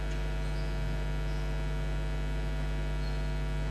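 Steady electrical mains hum: a constant low buzz with many evenly spaced overtones, unchanging throughout.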